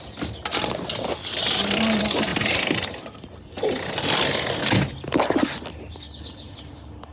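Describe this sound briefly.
Handling noise from a phone being turned about close to its microphone: rustling with scattered knocks and clicks.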